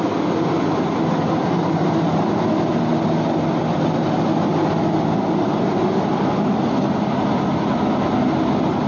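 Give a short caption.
Scania truck's diesel engine running steadily under load on a steep climb, mixed with road noise.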